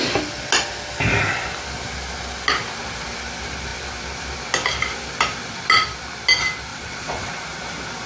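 Sliced hot-dog sausage pushed with a metal spoon from a glass plate into a pot of frying ground beef: a faint steady sizzle, with a string of sharp ringing clicks of the spoon knocking against the plate and a short rush as pieces drop into the pot about a second in.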